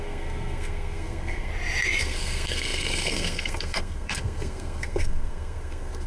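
Small airsoft magazine parts being gathered up and handled on a work mat: a metallic jingling rattle about one and a half seconds in, a few sharp clicks, and one loud low thump a little past halfway, over a steady low hum.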